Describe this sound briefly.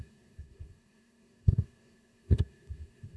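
Computer keyboard keystrokes as a Linux terminal command is typed: a handful of separate knocking strikes.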